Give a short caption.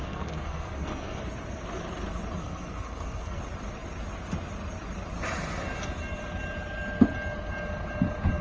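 Tilt-tray tow truck working at a crash scene: its engine runs throughout.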